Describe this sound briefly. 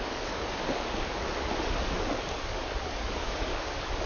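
Small waves washing onto a beach.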